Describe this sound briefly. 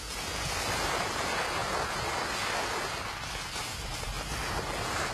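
Skis sliding and scraping over packed snow in a snowplough wedge, with wind rushing over the microphone.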